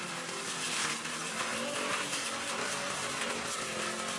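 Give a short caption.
Petrol brush cutter engine running under load as it trims grass, its speed rising and falling as the cutting head swings through the weeds.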